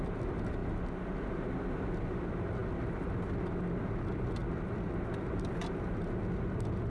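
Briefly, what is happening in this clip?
Steady road, tyre and engine noise of a car driving, heard from inside the cabin.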